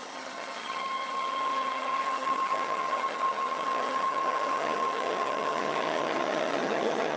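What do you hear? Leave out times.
MBTA Red Line subway train pulling out of an underground station.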